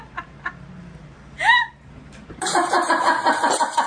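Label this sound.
dog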